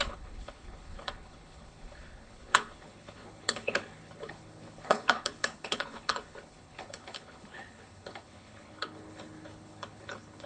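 Irregular metallic clicks and taps of a hand wrench turning a stubborn nut off a bolt in a label printer's sheet-metal chassis. The nut is binding and stays tight the whole way off.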